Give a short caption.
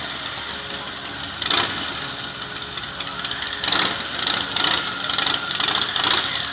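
A line of motorcycles riding slowly past one after another, engines running and revving.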